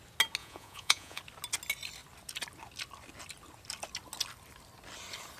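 Eating sounds: spoons clicking and scraping against plates and bowls, along with chewing, giving many short, irregular clicks. A brief soft hiss comes near the end.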